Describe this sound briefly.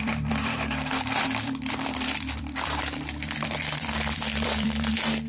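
Aluminium foil inner wrapper of an incense-stick box being pulled open and crumpled by hand: a dense crinkling and tearing with a few louder crunches, over a steady low hum.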